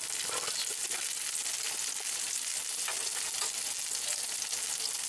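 Fish fillets frying in butter in a cast-iron skillet: a steady sizzle with a few sharp crackles.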